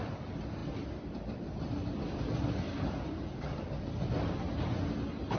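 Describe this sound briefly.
Autorack freight cars rolling past close by.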